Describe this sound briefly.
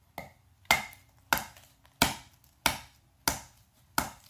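Forged railroad-spike knife blade chopping into a wooden log: a couple of light taps.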